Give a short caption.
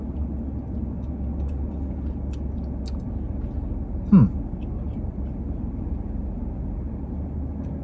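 Steady low rumble of a car idling, heard inside the cabin, under faint sucking and clicking from a plastic straw drawing on a thick, semi-frozen milkshake.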